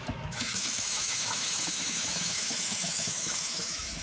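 Kitchen faucet turned on and running into a stainless-steel sink: a steady rush of water that swells up about half a second in.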